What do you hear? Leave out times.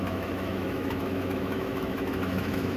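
Kubota DC-70 rice combine harvester running steadily while harvesting, with an even engine hum.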